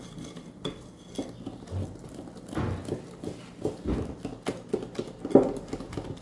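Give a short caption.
Metal wire whisk beating thick chocolate cake batter by hand in a glass bowl, clicking and tapping against the glass in quick, uneven strokes as the flour is worked in. There are a few louder knocks.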